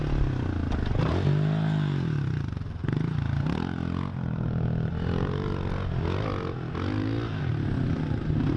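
Pit bike engines revving as the small dirt bikes are ridden over dirt jumps. The engine note climbs and drops again about every second.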